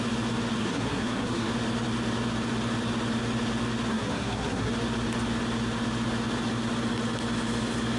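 Steady low machine hum, unchanging in pitch and level.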